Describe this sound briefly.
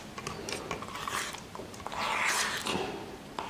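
Soft margarine being scooped from its tub and pushed off into a plastic mixing bowl: quiet squishing and scraping, with a few sharp clicks of the tub and bowl.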